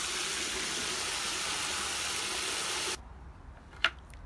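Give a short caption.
A plastic bag crinkling and rustling as it is cut and pulled off a bare-root tree's roots.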